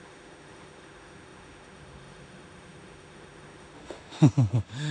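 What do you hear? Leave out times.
Steady rushing outdoor noise of wind and creek water.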